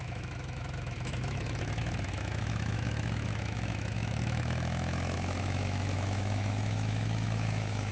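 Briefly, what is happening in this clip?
Diesel tractor engine running steadily while working a flooded paddy field, heard from the seat close to its vertical exhaust stack.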